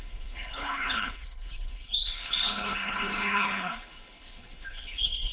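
Deer calling: a short call falling in pitch about half a second in, then a long, steady low call of about a second and a half. Birds chirp in the background over a steady low rumble.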